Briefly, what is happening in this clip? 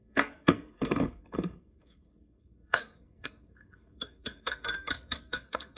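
A run of light clicks and knocks.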